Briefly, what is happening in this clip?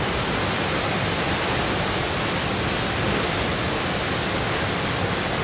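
Storm waves on Lake Superior breaking on the shore.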